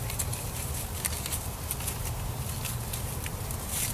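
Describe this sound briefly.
Small irregular crackles and rustles of hands twisting and tying cord, over a steady low wind rumble on the microphone.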